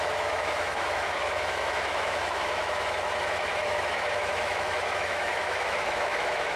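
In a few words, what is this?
scooter engine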